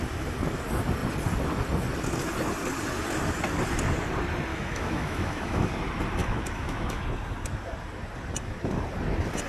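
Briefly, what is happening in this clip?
Bicycle rolling along an asphalt road: steady wind buffeting the microphone over the low rumble of the tyres.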